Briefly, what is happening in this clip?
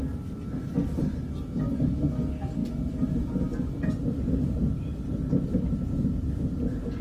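Running noise of a KTX-Sancheon high-speed train heard inside the passenger cabin as it coasts slowly toward its terminus: a steady low rumble with a few light clicks from the wheels.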